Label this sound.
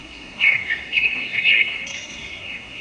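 bird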